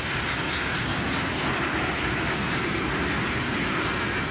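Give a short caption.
Freight train rolling along the track: a steady rumble of wheels on rails with faint regular clicks.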